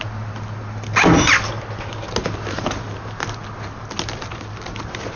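Corded electric T50 staple gun firing once with a sharp bang about a second in, driving a staple through woven lauhala matting into the ceiling, followed by a few lighter clicks and knocks.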